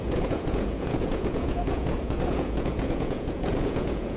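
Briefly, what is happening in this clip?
A dense fireworks barrage: aerial shells bursting and crackling continuously, the reports overlapping with no gap.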